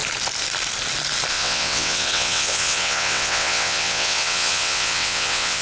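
Hot oil in a clay pot sizzling steadily as handfuls of chopped spring onions are dropped in to fry with green chillies and tempering spices. There are a few crackling pops at the start, and the sizzle grows a little about half a second in.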